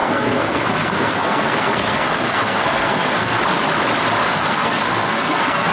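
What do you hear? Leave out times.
Shallow rocky stream rushing over small cascades between boulders: a steady hiss of water that grows gradually louder and brighter.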